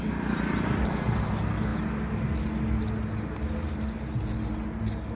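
A steady, high-pitched insect trill, over a low steady hum and rumble.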